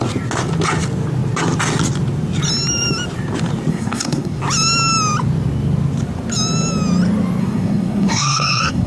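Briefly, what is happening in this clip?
Kitten meowing again and again.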